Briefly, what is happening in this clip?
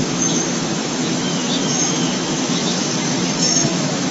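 Small birds chirping in short, scattered high calls over a steady low background noise.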